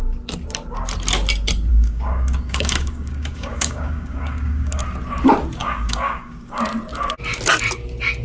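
Light clicks and taps of a hand transfer tool against the metal needles of a domestic knitting machine as stitches are lifted and moved. In the last couple of seconds, short animal calls that rise and fall in pitch come in behind it.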